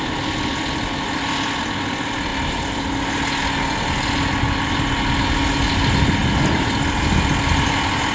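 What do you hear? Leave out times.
Truck-mounted mobile crane's diesel engine running steadily while it lowers a heavy load, with a steady hum throughout.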